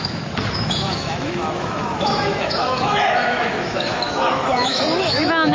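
A basketball being dribbled on a hardwood gym floor, with spectators' voices echoing in the hall. Near the end comes a quick run of high squeaks, typical of sneakers on the court.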